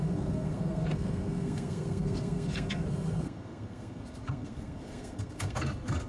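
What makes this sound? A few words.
hand tools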